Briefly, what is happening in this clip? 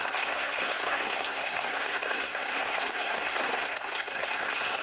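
Shallow creek flowing over a stony bed, a steady, even rush of running water.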